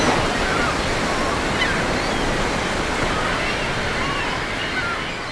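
Sea surf washing on a rocky shore with seagulls calling many times in short cries over it, the whole slowly fading toward the end.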